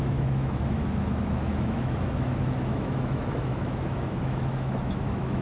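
Steady low hum of idling vehicle engines over an even rush of roadway traffic noise.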